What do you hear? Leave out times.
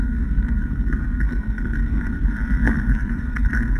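Wheeled dog-training rig rolling steadily over a wet forest trail behind a team of sled dogs: a continuous rumble and rattle with scattered clicks.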